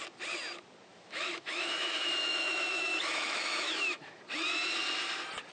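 Cordless drill pre-drilling pilot holes into a wild cherry log: several starts and stops of the motor whine, two short ones, then a long run of about two and a half seconds and another of about a second, each rising in pitch as the drill spins up.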